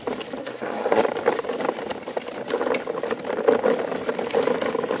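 Plastic toy dump trucks rolling in a line over gravel: a steady crunching rattle of hard wheels on small stones.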